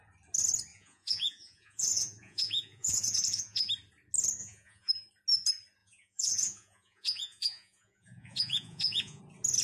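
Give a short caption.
Caged male Van Hasselt's sunbird (kolibri ninja) calling energetically.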